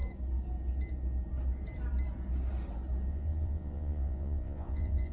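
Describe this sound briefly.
Construction-site background noise.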